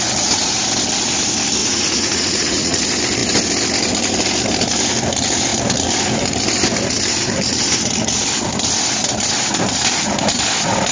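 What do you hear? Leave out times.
Supercharged alcohol-burning Hemi V8 with a 14-71 roots blower, running at a loud, steady idle in a drag boat.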